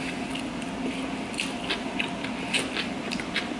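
Close-up chewing of a sushi roll: wet mouth clicks and smacks scattered irregularly.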